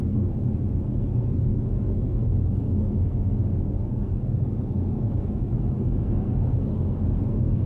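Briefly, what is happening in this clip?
Steady low rumble of a car's engine and tyres at highway speed, heard from inside the cabin.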